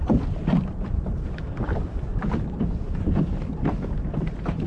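Small waves slapping and lapping against a kayak's hull, with a steady wind rumble on the microphone. Two louder slaps come in the first second.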